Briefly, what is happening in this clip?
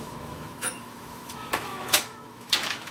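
A house's front door being unlatched and opened.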